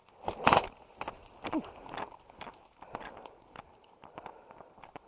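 Footsteps crunching through dry leaf litter and brush, with the loudest burst of rustling about half a second in.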